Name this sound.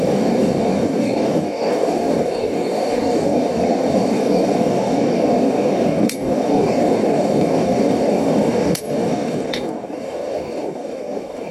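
hammer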